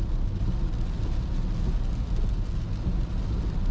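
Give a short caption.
Steady road noise inside a car driving on a wet highway in the rain: engine and tyres on the wet road, a low rumble with a hiss over it.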